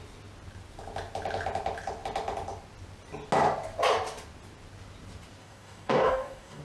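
Powdered baking soda tapped out of a plastic tub into a small plastic pot: a quick, ringing rattle of tapping for a couple of seconds. Then three sharp knocks of containers being handled and set down on a hard surface, the first and last the loudest.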